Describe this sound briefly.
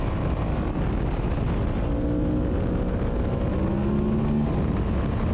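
Ducati Monster S4RS's L-twin engine accelerating hard, its pitch rising several times as it revs up through the gears, over a loud steady rush of wind noise.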